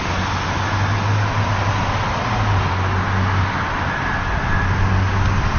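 Steady low rumble of road traffic with an even hiss over it, a low hum swelling slightly and fading.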